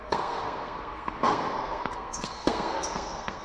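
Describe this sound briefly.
Tennis ball bounced on an indoor hard court before a serve.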